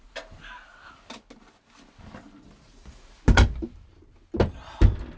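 Rustling of a sleeping bag and bedding with irregular knocks and three loud thumps in the second half, as a person climbs into the cab-over bunk of a truck camper.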